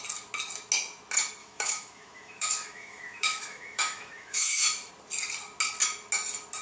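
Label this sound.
spoon scraping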